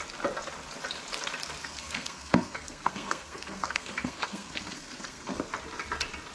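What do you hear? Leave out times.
Flour-battered chicken wings frying in hot oil: a steady sizzle with frequent crackling pops throughout.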